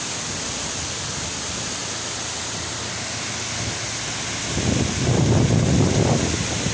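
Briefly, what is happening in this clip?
Tamaraw Falls in heavy flow after typhoon rains, a steady rushing hiss of falling water.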